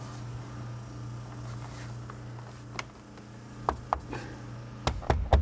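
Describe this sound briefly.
Plastic A-pillar trim panel of a Honda Civic being pressed and worked back into place by hand.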